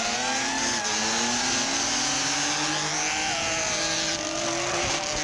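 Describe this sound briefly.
A camera-carrying FPV drone's propellers whine, their pitch rising and falling with the throttle, over two drift cars. The cars' engines rev up and down as their tyres squeal through a tandem drift.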